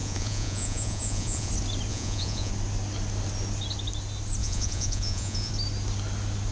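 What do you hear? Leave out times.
Small birds chirping and twittering over a steady low hum.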